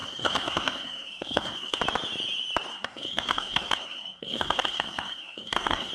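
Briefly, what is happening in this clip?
A 750-shot Saturn missile battery firing in rapid succession: a near-continuous run of overlapping whistles that waver around one high pitch, over dense crackling and popping from the small rockets.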